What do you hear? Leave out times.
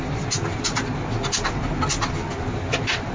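Irregular sharp clicks and knocks of an induction cooker's plastic top panel being handled and set back onto its base, over a faint steady low hum.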